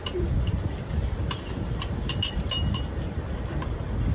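Chopsticks clinking and tapping against porcelain bowls and plates as people eat: scattered light clinks, several in quick succession in the middle and two more near the end, over a low background rumble.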